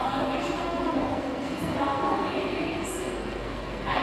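A woman's voice lecturing, with steady background noise under it.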